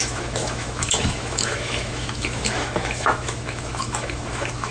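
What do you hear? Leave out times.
Eating sounds.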